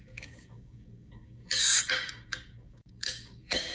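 A 16 fl oz can of Sol Chelada being opened by its ring-pull tab: a short hiss of escaping gas about halfway through, then several sharp clicks of the tab, the loudest near the end.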